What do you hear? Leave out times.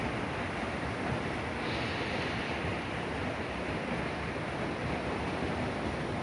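Hailstorm: hail and heavy rain falling hard, a loud, steady, dense wash of noise.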